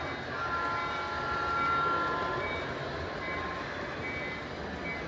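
Model train running on the layout's track: a steady mechanical hum with a thin whining tone that holds for a couple of seconds.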